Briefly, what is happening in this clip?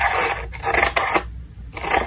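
Scissors cutting through a sheet of paper in a series of short, quiet snips.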